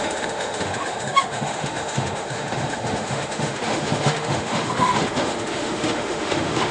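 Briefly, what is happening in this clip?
Gas-fired G-gauge live-steam model locomotive running with its wagons on the track: a steady, fast rhythmic clatter.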